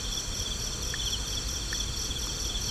Next to the farm, Traffic sound, Insects, Binaural recordings, Sony PCM D100+ Soundman OKM II